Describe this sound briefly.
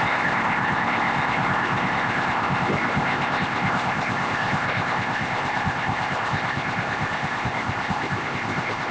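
McCormick-Deering 10-inch Type D feed grinder running under load, grinding shelled yellow corn into coarse meal: a steady, dense grinding noise. The English Iron Works 5x6 steam engine that drives it by a flat belt runs alongside.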